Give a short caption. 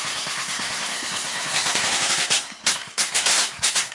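Loud automatic rifle fire in a jungle firefight: rapid overlapping shots in long bursts.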